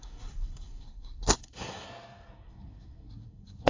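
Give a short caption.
Shotgun shots.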